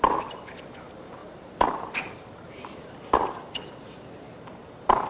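Tennis ball struck by rackets in a baseline rally: four sharp hits about a second and a half apart, with fainter ticks between them.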